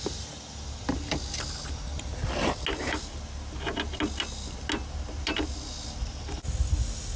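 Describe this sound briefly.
Ratchet wrench clicking in bursts as a 10 mm bolt is loosened.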